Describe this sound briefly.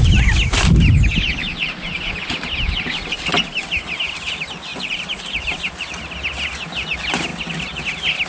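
A flock of about forty three-week-old broiler chicks peeping steadily all through.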